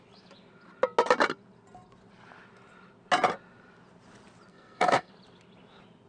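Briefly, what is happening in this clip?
Camp gear being handled and packed.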